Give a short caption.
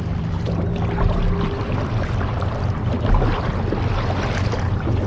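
Small, irregular splashes and lapping of calm seawater close to a waterline microphone, over a steady low wind rumble.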